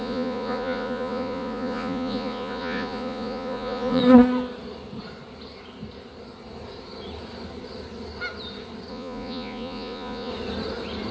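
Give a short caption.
Honeybees in flight around an open hive, a steady hum that slowly grows fainter.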